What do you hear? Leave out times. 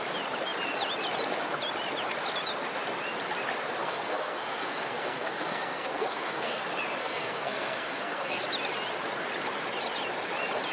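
Steady rushing of running water, like a stream, with birds chirping in short, scattered calls over it.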